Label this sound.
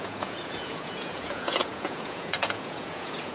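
birds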